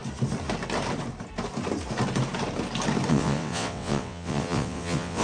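Hand rummaging through a large cardboard box full of plastic blister packs: the packs clatter and knock against one another and the box in a dense run of clicks and thuds.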